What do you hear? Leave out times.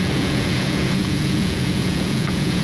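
Steady low rumble of a Boeing 777-300ER's flight deck on final approach, the aircraft's engine and flight noise heard inside the cockpit.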